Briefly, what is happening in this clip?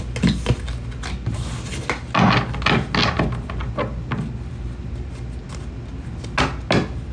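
Tarot deck being shuffled by hand: scattered soft clicks and taps of cards against each other.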